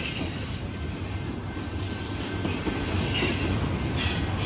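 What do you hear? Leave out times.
Double-stack intermodal container train rolling past: steady rumble of the well cars' wheels on the rails.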